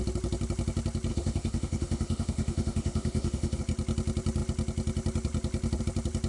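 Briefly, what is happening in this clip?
Honda 350 parallel-twin motorcycle engine with a two-into-one exhaust running under way.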